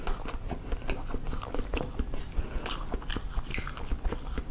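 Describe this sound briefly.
Close-up eating sounds of a person biting into and chewing a large slice of chocolate sponge cake: many small moist clicks and mouth noises throughout. A steady low hum runs underneath.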